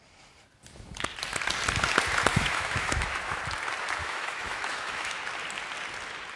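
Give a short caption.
Lecture-hall audience applauding.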